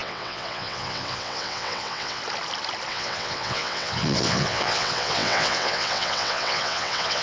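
Creek water trickling and gurgling through a beaver dam, a steady rush that gets a little louder about halfway through. A brief low thump comes near the middle.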